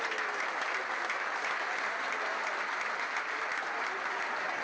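Football crowd applauding, a steady dense clapping.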